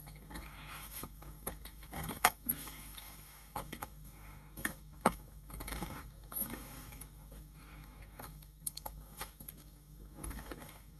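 Irregular plastic clicks and knocks as a USB charger socket is pushed and worked into a tight, trimmed hole in a semi truck's plastic dash panel, the sharpest click about two seconds in, over a steady low hum.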